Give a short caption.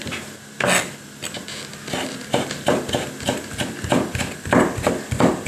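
Kitchen knife chopping diced tomato on a wooden cutting board: quick knocks of the blade on the board in several runs, with short pauses between them.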